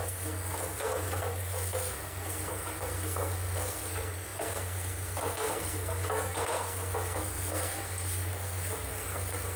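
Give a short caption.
Wooden spatula scraping and knocking against a steel frying pan in irregular strokes while stirring and pressing a thick mash of potato and raw banana as it fries, over a steady low hum.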